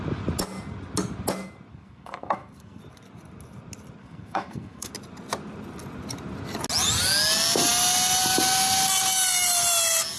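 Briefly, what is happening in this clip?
Handheld rotary tool with a small abrasive disc grinding a rusty steel rivet head: a high whine that sags in pitch and recovers, stopping and starting several times.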